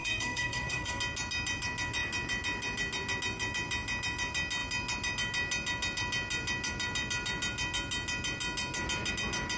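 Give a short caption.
Vintage mechanical railroad crossing bell ringing fast and steadily, its strokes evenly spaced, over the low rumble of freight cars at the crossing.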